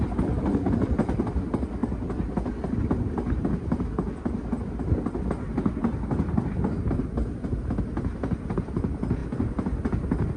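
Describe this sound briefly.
Vintage New York City subway train running along the track, heard from an open window of the moving car: a loud, steady rumble of the wheels on the rails with a dense run of rattles.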